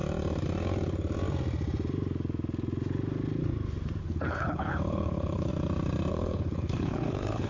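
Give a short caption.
Enduro dirt bike engine running close by, its revs rising and falling again and again as the bike crawls over fallen logs in low gear.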